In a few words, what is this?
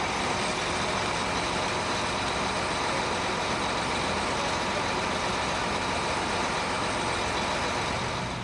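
tractor engine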